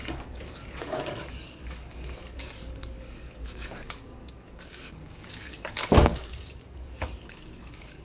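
Wet squelching and scraping of a raw whole chicken's meat being cut and pulled away from the breastbone with a knife, with small clicks and one sharp knock about two-thirds of the way through.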